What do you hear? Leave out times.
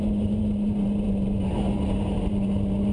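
Honda S2000's four-cylinder engine through a Mugen exhaust at high revs on track, heard from inside the cabin.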